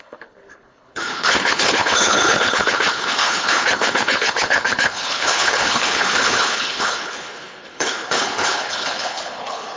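Airsoft guns firing long rapid full-auto strings, a fast clatter of shots starting about half a second in. It breaks briefly near the two-thirds mark and then resumes.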